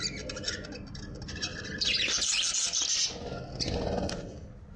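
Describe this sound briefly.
Budgerigars in a nest box: short raspy chirps from the chicks and adult.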